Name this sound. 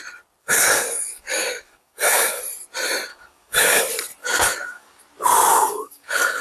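breathing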